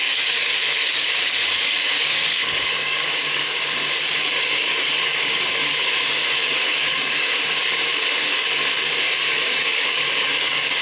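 Cauliflower and potatoes frying in oil in an aluminium pot: a steady sizzle that drops a little in level about two and a half seconds in.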